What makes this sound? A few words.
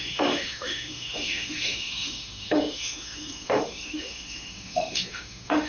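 spatula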